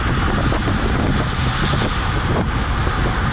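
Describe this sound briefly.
Steady wind rush buffeting the microphone while a road bike is ridden at race speed.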